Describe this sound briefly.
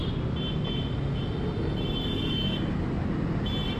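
Motorcycle riding through city traffic: a steady low rumble of engine and road.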